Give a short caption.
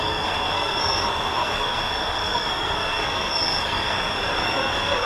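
Steady night-time chorus of crickets and other insects: several high trills held throughout.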